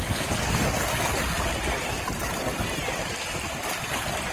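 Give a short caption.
Choppy, wind-driven lake waves splashing against shoreline rocks, with wind gusting over the microphone.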